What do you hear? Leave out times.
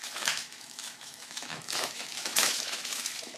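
Clear plastic shrink wrap crinkling in irregular bursts as it is pulled off a cardboard product box by hand.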